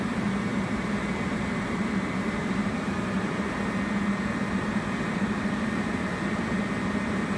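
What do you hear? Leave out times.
Refurbished resistance-control Seoul Metro Line 1 electric train standing at the platform, its rooftop air conditioners and onboard machinery giving a steady hum with a fixed pitch.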